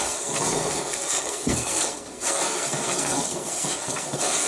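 Dried minnows sliding and pattering off a metal baking tray into a sack, a steady dry rustle with one sharp knock of the tray about one and a half seconds in.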